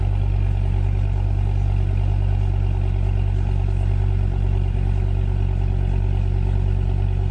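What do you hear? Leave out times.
Gen IV Dodge Viper's 8.4-litre V10 on a cold start, idling through its side-exit exhaust.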